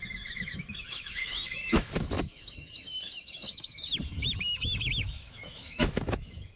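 Whistling ducks calling, many high squeaky whistles overlapping. Two loud sharp bangs come about two seconds in and about six seconds in.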